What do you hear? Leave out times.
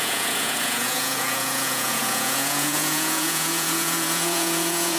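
An engine running.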